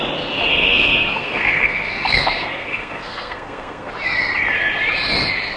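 Birdsong: several high warbling phrases, each about a second long, over a steady hiss.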